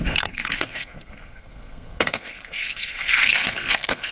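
Dry reeds and grass of a hunting blind crackling and snapping as it is brushed and pushed aside, with several sharp clicks in small clusters.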